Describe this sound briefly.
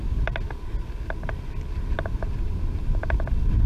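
Wind rumbling on the microphone of a bicycle-mounted camera while riding, with scattered short high-pitched ticks over it.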